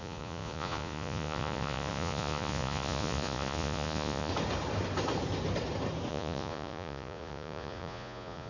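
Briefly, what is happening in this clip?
JR Shikoku 2700 series diesel limited express train passing by: its engines drone and its wheels click over the rail joints.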